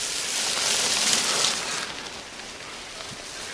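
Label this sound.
bicycle tyres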